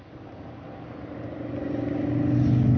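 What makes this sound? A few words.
motorcycle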